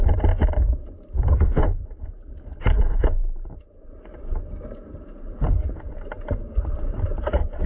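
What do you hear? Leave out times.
Muffled underwater noise picked up by a speargun-mounted camera.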